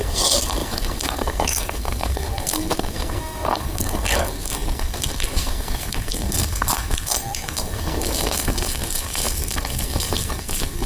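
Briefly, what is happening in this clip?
A bare hand squishing and mixing rice with dal and mashed potato bharta, making wet sticky squelches and many small clicks, with close-up mouth chewing and a bite.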